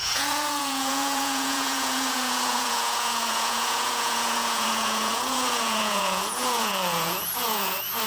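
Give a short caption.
Electric drill with a triangular-shank masonry bit boring into a concrete floor, its motor whine slowly sagging in pitch under load.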